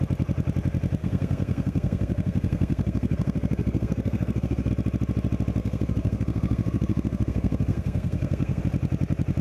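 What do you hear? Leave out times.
Kawasaki Ninja 650R's parallel-twin engine running at low revs on a slow ride, steady.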